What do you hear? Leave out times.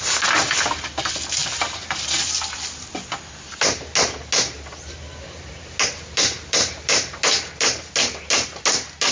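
Hand tool work on a build.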